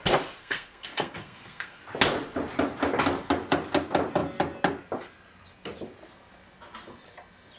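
Hard knocks and clatter on wood as a miniature Jersey cow steps into a wooden milking stand: a few single knocks, then a quick run of them in the middle, thinning out toward the end.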